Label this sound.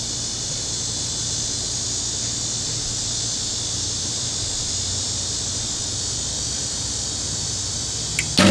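recurve bow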